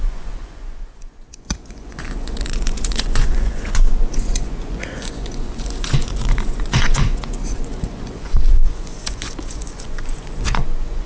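Butter-grilled whole squid being torn apart with metal tongs: moist tearing and squelching of the flesh, with irregular clicks of the tongs against each other and the plate. One heavy thump about eight seconds in.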